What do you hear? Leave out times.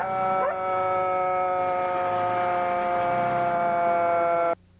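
The fire engine's siren holds a steady, many-pitched wail that sags slowly in pitch.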